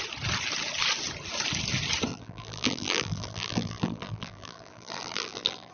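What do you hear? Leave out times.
Bubble wrap and plastic packaging rustling and crinkling as parts are handled in a cardboard box, in irregular bursts with a few sharp clicks.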